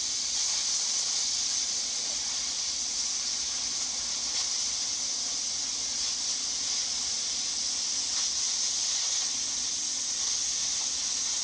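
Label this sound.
plasma cutter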